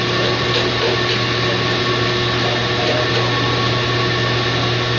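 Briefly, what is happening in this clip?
Heidelberg offset printing press running with a steady low hum.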